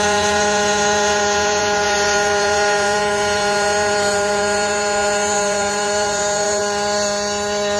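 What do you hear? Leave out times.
Combustion-engine hybrid quadcopter flying, its on-board engine running at a steady, unchanging pitch together with the whir of its rotors.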